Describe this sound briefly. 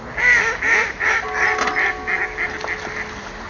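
A duck quacking: a run of about ten quacks that come faster and grow quieter.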